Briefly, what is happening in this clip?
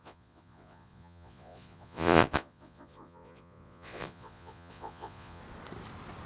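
Hens clucking softly while scratching and pecking in dirt and dry leaves.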